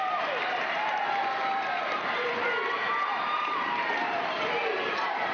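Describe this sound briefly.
Indoor college basketball game: a crowd calling and cheering over players' shouts.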